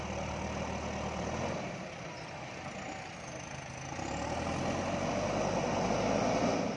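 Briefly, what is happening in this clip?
JCB backhoe loader's diesel engine working under load as it pushes soil and lifts a full front bucket, getting louder and quieter by turns and dropping off abruptly a few times.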